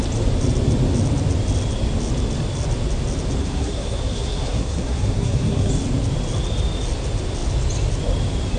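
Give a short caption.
Insects, cricket-like, chirping.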